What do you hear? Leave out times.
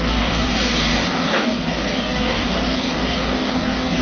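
Diesel engine of a Sumitomo SH210-5 hydraulic excavator running steadily at working revs as it digs.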